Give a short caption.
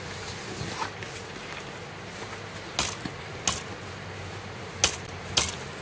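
Scattered sharp knocks and clicks of hard objects, about a dozen.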